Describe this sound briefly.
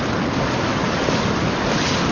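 Fast-flowing river water rushing steadily.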